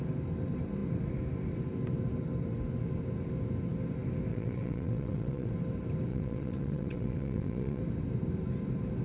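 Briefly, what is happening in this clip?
Cabin noise of a jet airliner taxiing.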